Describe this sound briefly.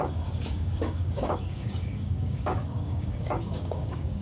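A metal ladle clinking against a cooking pot and a bowl while seasoning is scooped and stirred into the broth. There are scattered single clinks.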